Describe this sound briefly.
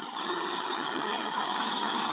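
Kubota M6040SU tractor's diesel engine running steadily under load as it pulls a rotary tiller through wet paddy mud.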